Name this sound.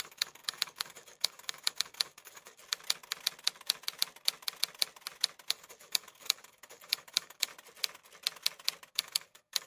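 typewriter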